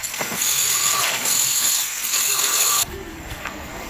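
Lathe machining a metal idler wheel: a loud, harsh metal-cutting noise with high ringing tones that lasts about two and a half seconds and stops abruptly about three seconds in.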